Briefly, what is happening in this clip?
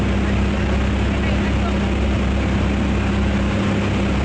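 Steady drone of a small single-engine jump plane's engine and propeller heard from inside the cabin, mixed with rushing wind, at an unchanging level throughout.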